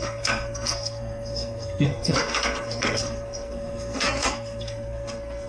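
Small plastic charger plug adapters clicking and clattering as they are handled and worked out of a cardboard box, with the box rustling, in scattered bursts.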